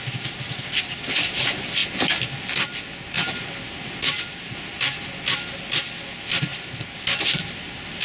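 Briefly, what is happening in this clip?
Handheld staple gun firing staples one at a time into the edge of a wooden board.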